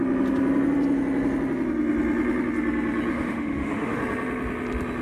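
Simulated diesel truck engine from a radio-controlled model truck's sound module, idling steadily through its small speaker.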